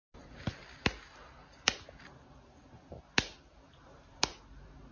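A handful of sharp clicks or taps, about six, coming at irregular intervals over faint background hiss.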